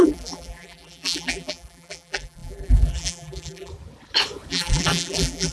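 A child's high yell falling in pitch, cut off just after the start, then quiet scattered knocks, scuffs and clothing rustles, with a few louder thuds, as the child gets off a plastic garden slide and moves about close to the microphone.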